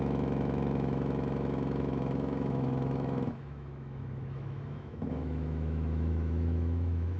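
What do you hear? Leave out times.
Western Star heavy truck's diesel engine running under load.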